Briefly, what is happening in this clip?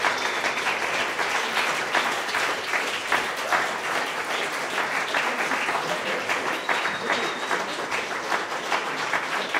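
Audience applauding.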